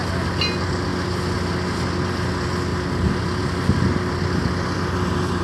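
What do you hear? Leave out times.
Steady drone of a heavy machine's engine running, with a couple of short knocks.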